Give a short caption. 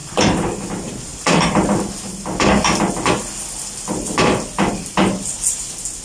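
A slotted spatula knocking and scraping repeatedly on a nonstick frying pan as stuffed bread loaves are pressed down, over a faint steady sizzle of frying.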